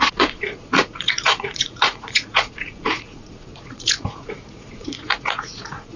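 Close-miked eating sounds: a man chewing a mouthful of burrito, with irregular wet clicks and smacks of the mouth.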